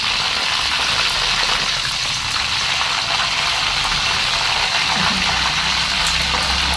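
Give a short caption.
Prawns deep-frying in hot oil in a wok: a steady sizzling and bubbling.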